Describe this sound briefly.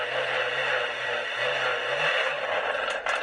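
Onboard sound of a dirt-track race car running hard around the oval, heard from inside the cockpit. A steady loud roar of engine, wind and rattle fills the cab, and the engine note rises as it accelerates and drops as it backs off, several times over.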